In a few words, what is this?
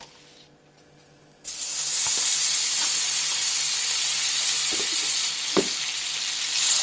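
frying pan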